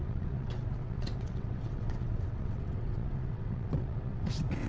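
Handling of a trading-card hobby box being opened: light scattered clicks and short rustles of cardboard and wrapper, with one sharper click about four seconds in. A steady low hum runs underneath.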